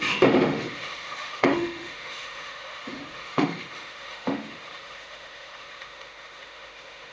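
Sliced onions and ginger-garlic paste sizzling in hot oil, as the paste is fried to cook off its rawness. A spoon scrapes and knocks against the pan a few times in the first half while stirring, and then the sizzling runs on alone.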